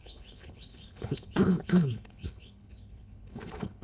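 A small bird chirping in a steady series of short, quick, downward notes, about three a second. About one and a half seconds in come two louder, lower calls.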